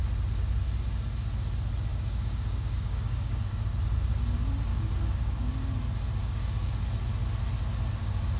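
Vehicle engine idling with a steady low drone, heard from inside the cab.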